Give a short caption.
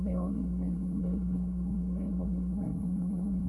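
Steady electrical hum, several even tones stacked together, drowning out a faint conversation beneath it.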